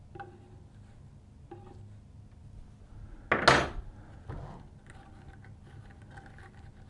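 Light metallic clinks from a Strauch Finest drum carder as the carded Dacron batt is worked off the drum's pins, with one loud, brief metal clank-and-scrape about three and a half seconds in and faint ticks after it.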